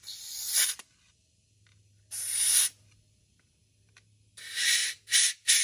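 Compressed-air blow gun blasting air through the ports of an ATV carburetor to clear out cleaner and debris during a carb clean: three longer hissing blasts, then three short quick ones near the end.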